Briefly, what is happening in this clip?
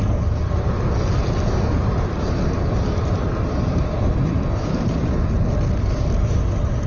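Bicycle riding along a trail: wind rumble on the microphone over tyre noise.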